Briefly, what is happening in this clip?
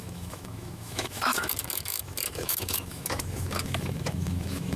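Hand ratchet with a 10 mm socket clicking in short quick runs as the hood latch bolts are undone, with scattered metal clicks and taps of the tool against the latch.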